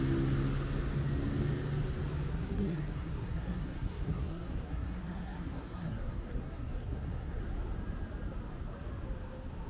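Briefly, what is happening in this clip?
City street ambience: a steady rumble of road traffic, with people's voices talking nearby at times.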